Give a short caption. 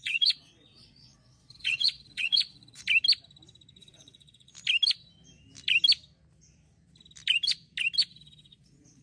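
Caged prenjak calling over and over.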